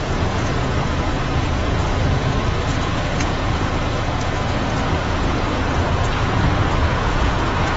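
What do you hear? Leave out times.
Drips and drops pattering on ice-glazed tree branches and icicles during an ice storm: scattered light ticks over a steady hiss.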